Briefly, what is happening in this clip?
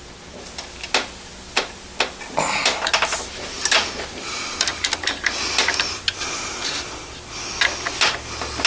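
Irregular metallic clicks and clinks of a barrel nut wrench and tools being handled on an AR-15 upper clamped in a bench vise, over a low steady hum.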